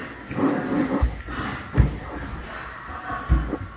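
Handling noise from a phone swinging on a length of yarn: three dull low thumps as the microphone is knocked and jolted, with faint breathy sounds between them.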